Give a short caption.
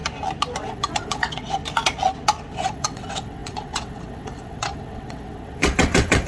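A metal utensil scraping and knocking tomato paste out of a tin can into a skillet, with scattered clinks and three rapid rattling bursts of metal on metal.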